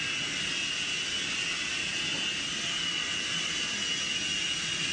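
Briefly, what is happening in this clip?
SYMA S026 mini RC helicopter's small electric motors and rotor blades running in flight: a steady high-pitched whine over a hiss.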